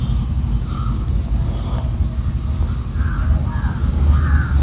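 Crows cawing in several short calls, over a low steady rumble.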